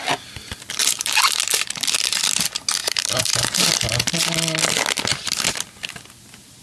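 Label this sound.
booster pack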